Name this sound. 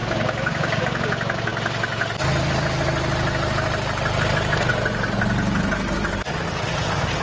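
car engine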